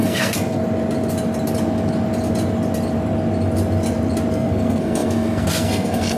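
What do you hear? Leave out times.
Steady machine hum of kitchen equipment, holding two constant tones, with a few faint light clicks or taps.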